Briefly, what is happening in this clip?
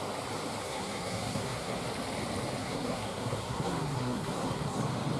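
Mountain stream water running steadily, an even rushing noise.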